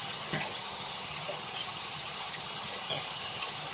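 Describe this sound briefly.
Rump steaks sizzling in butter with thyme and garlic in a nonstick frying pan while a metal spoon bastes them.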